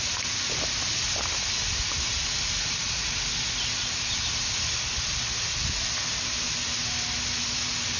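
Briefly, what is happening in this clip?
Hamburger patties searing on a hot Blackstone flat-top griddle, a steady sizzling hiss, with a few faint clicks.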